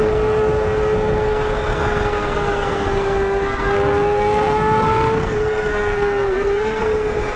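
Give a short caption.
2023 Kawasaki ZX-6R's 636 cc inline-four engine running continuously at fairly steady revs. Its pitch drifts gently up and down with small brief dips, over a steady low rushing noise.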